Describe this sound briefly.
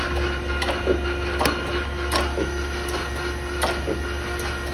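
Okamoto 6" x 18" surface grinder running on its hydraulics, the table traversing at speed.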